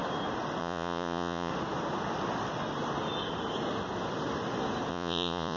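Steady rushing outdoor background noise with no distinct events, and a brief high hiss about five seconds in.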